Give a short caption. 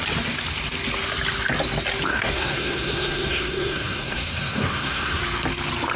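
Tap water running and splashing onto raw beef cubes in a plastic colander, with scattered sharper splashes and a faint steady tone under the flow.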